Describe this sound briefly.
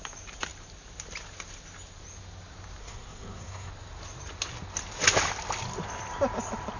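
Footsteps wading through shallow swamp water and weeds: scattered knocks and rustles.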